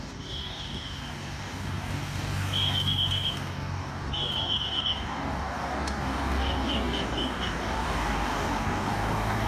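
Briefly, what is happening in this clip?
A convoy of cars and SUVs driving past at speed, with tyre and engine noise that swells as each vehicle passes.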